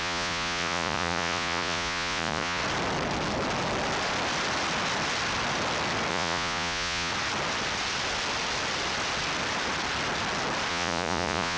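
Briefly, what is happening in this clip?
Loud, steady wind rush over the microphone of a moving motorcycle, with the engine and tyre noise blended underneath.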